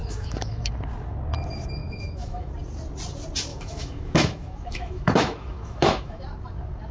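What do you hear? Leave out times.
Metal parts of a truck starter motor knocking and clanking on a workbench as they are handled and set down.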